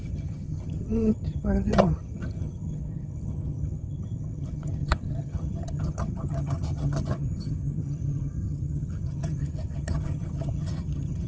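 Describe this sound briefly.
Knife cutting mullet into bait pieces on a plastic plate, with scattered light clicks and taps.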